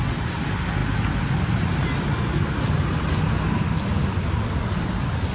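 A steady low rumble with no clear events, and a few faint ticks about three seconds in.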